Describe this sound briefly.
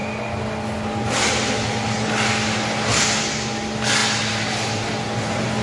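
Play sounds of an inline roller hockey game heard from behind the boards.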